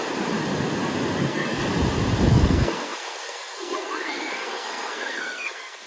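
Ocean surf on the beach: a wave's rush builds to a loud, low-rumbling peak about one and a half to two and a half seconds in, then eases into a softer wash.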